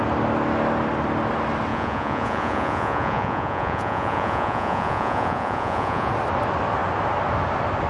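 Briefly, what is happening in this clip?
Steady rush of highway traffic.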